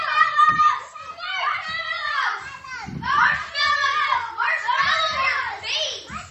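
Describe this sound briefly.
Young children shouting and shrieking at play, several high-pitched voices overlapping with swooping pitch.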